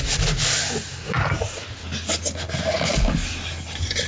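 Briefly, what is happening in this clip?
Hands handling a wooden box with metal studs over a paper journal.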